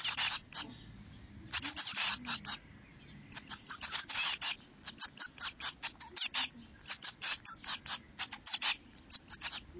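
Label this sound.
blue tit chicks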